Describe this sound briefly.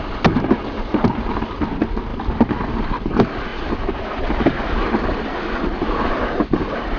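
Summer toboggan sled running down a trough-style toboggan run: a continuous loud rumble and scrape of the sled in the trough, with frequent irregular clicks and knocks.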